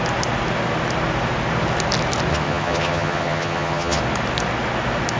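Thin clear plastic bag crinkling in the hand around a small figure, a few faint, irregular crackles over a steady background hiss.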